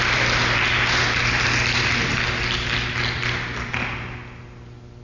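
Congregation applauding, clapping hands, dying away about four seconds in to a faint steady hum.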